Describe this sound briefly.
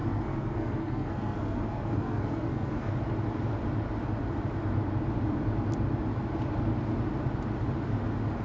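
Steady road noise of a car at highway speed, heard from inside the cabin: tyre and engine drone.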